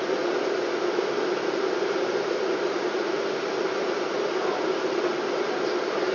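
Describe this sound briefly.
Steady engine and road noise of an airport shuttle bus heard from inside while it rides along, an even hum with a strong low drone and no distinct events.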